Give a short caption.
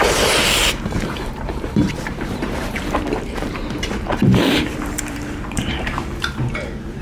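Close-up eating noises: two people chewing and smacking as they eat rice and smoked pork porridge by hand.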